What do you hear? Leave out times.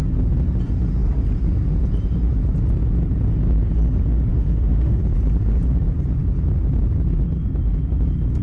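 Car being driven, heard from inside the cabin: a steady low rumble of engine and road noise.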